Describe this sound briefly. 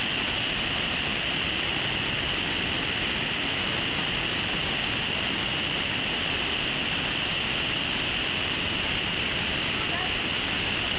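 Steady rush of white water from a wide, fast mountain river running through rapids.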